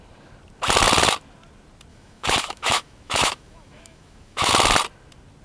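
Airsoft gun shots fired close by: a short burst of rapid shots about half a second in, three single shots, then another short burst near the end.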